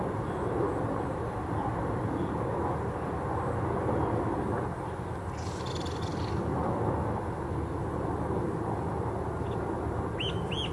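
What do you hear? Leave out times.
Steady outdoor background rumble and hiss.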